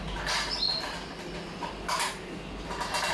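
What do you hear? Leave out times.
Plastic clicks and knocks from an air fryer basket being handled and turned over.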